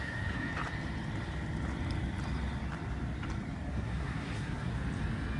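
A large engine running, a steady low rumble.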